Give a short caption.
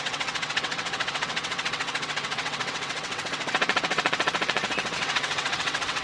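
Helicopter rotor chopping rapidly and evenly, with a steady engine hum underneath.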